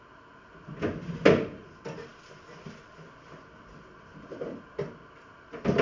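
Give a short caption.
Knocks and clunks of someone working in a kitchen.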